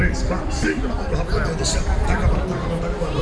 Rua 25 de Março - Centro, São Paulo - SP, 01021-200, Brasil - 25 de Março
Gravação realizada na rua 25 de Março, maior centro comercial da América Latina.